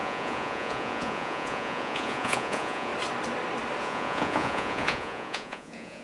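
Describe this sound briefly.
Small sheets of paper being handled and pressed down on a desk tray: a few light taps and rustles, about five, over a steady background hiss.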